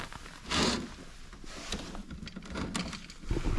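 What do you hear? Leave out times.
Sheer curtain being pulled aside by hand: fabric rustling and curtain runners scraping along the rail in a few short swishes.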